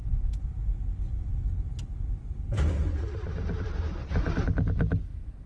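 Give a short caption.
Ford 7.3 litre IDI V8 diesel engine running, heard from inside the truck's cab.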